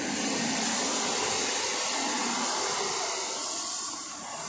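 Road traffic passing close by: a steady hiss of tyres on a damp street that swells over the first second and eases a little near the end.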